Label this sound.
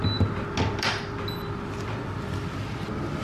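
towel warmer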